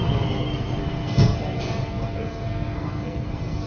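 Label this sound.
train doors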